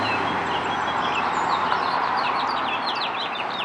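Small songbirds chirping in quick runs of short, high, falling chirps that grow busier about halfway through, over a steady rushing background noise.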